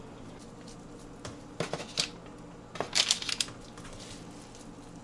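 Short rustles and light taps of raw meatballs being set down on a parchment-lined baking sheet, in a few clusters between about one and a half and three and a half seconds in, over a low steady hum.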